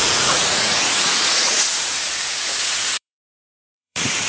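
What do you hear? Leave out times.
Waterfall rushing in a steady, even noise.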